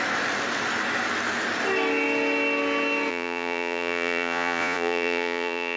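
Lionel Southern Pacific heritage diesel #1865's onboard sound system sounding a multi-chime diesel horn, over the running noise of the model trains on the track. A long blast starts about two seconds in, and a second begins about a second before the end.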